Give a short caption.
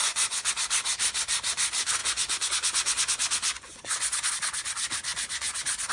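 Sandpaper rubbed by hand over a weathered wooden saw handle in quick back-and-forth strokes, pausing briefly a few times.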